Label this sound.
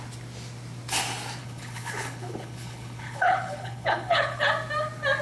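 laughter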